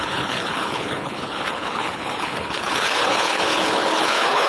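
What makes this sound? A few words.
race car engine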